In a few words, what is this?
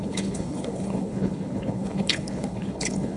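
foil wrapper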